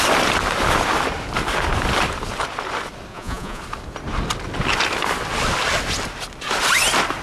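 A hiker's footsteps on a mountain trail, an uneven series of steps.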